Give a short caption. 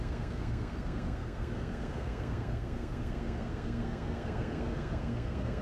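Electric commuter train running in the station: a loud, steady rumble with a steady hum.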